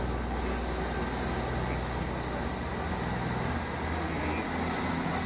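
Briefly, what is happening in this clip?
Class 158 diesel multiple unit standing at the platform with its underfloor diesel engines idling: a steady low drone.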